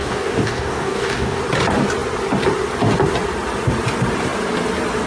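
A freshly shaken-out swarm of honeybees buzzing in a steady drone as they spread across cardboard at the hive entrance, with several short sharp knocks from the hive box and lid being handled.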